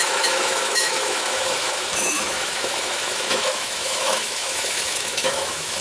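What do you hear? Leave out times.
Soaked beans and their liquid are poured into a cast-iron Dutch oven where diced onion, chili peppers and garlic are frying in oil. The pot keeps up a steady sizzle while a metal spatula stirs and scrapes inside it.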